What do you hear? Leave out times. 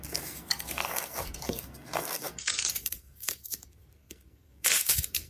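Slime handled close to the microphone: dense crackling, snapping and tearing as a dried crust is peeled off pink slime and clay-like slimes are pressed and pulled.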